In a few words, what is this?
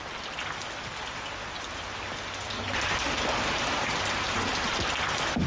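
rain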